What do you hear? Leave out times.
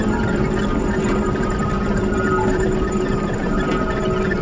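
A steady droning hum of several held tones over a hiss, with no beat or strikes.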